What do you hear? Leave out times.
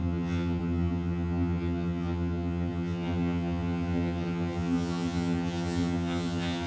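A steady low hum.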